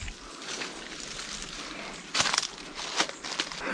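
Footsteps and brushing through grass and plants: a few short rustling crunches about halfway in and near the end, over a faint steady outdoor hiss.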